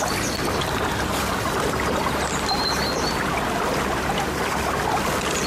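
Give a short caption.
Steady noise of flowing river water, with small birds chirping briefly now and then.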